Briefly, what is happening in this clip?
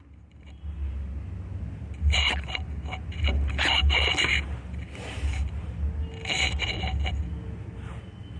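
Handling noises close to the microphone: a couple of sharp clicks.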